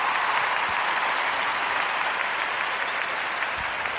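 Audience applause, a dense patter of clapping that slowly fades.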